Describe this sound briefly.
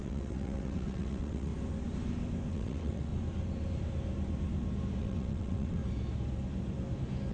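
Sawmill machinery running: a loud, steady low drone with a constant hum.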